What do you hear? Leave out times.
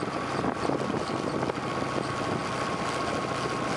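Motorcycle engine running steadily at cruising speed, heard from a moving bike with wind and road noise rushing over the microphone.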